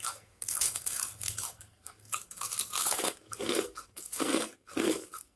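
Someone biting and chewing crisp, deep-fried achu murukku (rose cookies): a run of irregular, sharp crunches, several a second at times.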